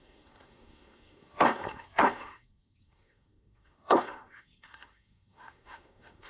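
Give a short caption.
A hammer driving nails into timber. There are three sharp blows.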